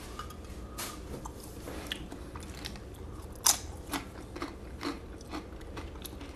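A person chewing Chinese takeout food, quietly, with scattered crisp crunches and mouth clicks; the sharpest crunch comes about three and a half seconds in.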